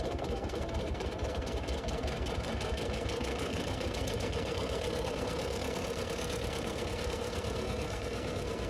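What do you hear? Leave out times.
Old tractor diesel engines running and chugging as tractors drive past.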